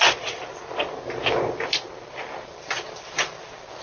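Footsteps on a concrete porch walkway: a few faint, irregular taps and clicks, two louder ones right at the start, picked up by a doorbell camera's microphone.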